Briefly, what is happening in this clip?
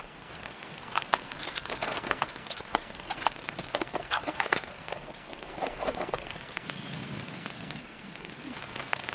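Close-up handling sounds of camping gear and food packaging: a nylon pouch rustling, lightweight table and cookware parts clicking and clattering, and plastic wrappers crinkling. These come as a busy string of short, uneven clicks and rustles.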